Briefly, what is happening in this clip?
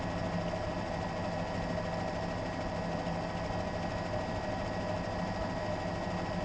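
Steady drone of a helicopter's engine and rotor, heard from on board, with several constant whining tones over a dense rumble.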